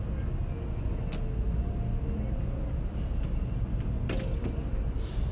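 City street ambience: a steady low rumble of distant traffic, with two sharp clicks about one and a half and four and a half seconds in and a brief hiss near the end.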